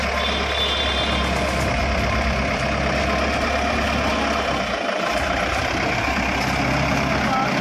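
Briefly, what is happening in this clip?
Police van's engine running steadily.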